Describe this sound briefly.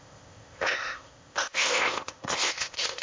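Household handling sounds: many light clinks and knocks of glassware and dishes.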